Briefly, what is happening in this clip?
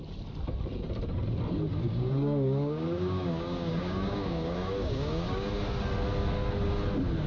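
Jet ski engine revving up and running hard through tight turns, its pitch wavering up and down, over the rush of wind and spray on the microphone.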